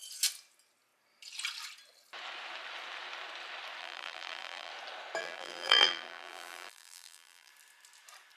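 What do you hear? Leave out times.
A run of kitchen sounds. First a few clinks.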